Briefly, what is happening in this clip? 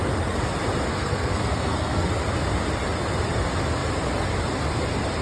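Steady rush of river water pouring over a stepped weir.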